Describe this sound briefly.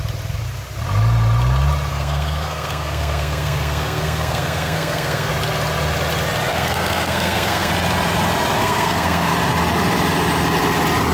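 Daihatsu off-road 4x4's engine pulling uphill on a snowy track, its pitch rising and falling with the throttle.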